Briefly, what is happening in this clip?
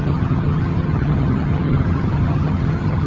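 Steady low rumble of a train heard from inside the carriage as it rolls slowly along a station platform.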